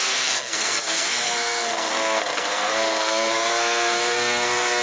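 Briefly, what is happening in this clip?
Snowmobile engine held at high revs for a burnout, its track spinning on the pavement with a steady hiss, the engine pitch wavering up and down.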